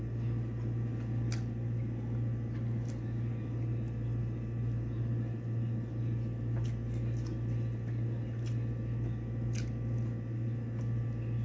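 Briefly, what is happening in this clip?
Eating by hand: chewing and small mouth clicks, with fingers working cooked rice on a plate. A steady low hum runs underneath.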